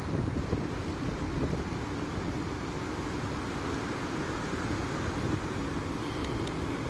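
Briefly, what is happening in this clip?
Strong sea wind of about 15 knots buffeting a phone's microphone in a steady low rumble, with breaking surf washing in underneath.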